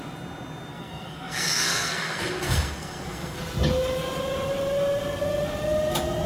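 Inside a Keikyu 600 series car: a short burst of air hiss and two thumps, then the Mitsubishi GTO-VVVF inverter and traction motors start a slowly rising whine as the train pulls away from a standstill.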